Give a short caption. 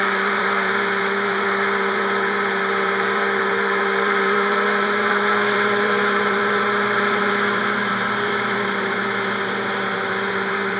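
Rotax 582 two-stroke twin engine of a powered parachute starting up and running at low idle.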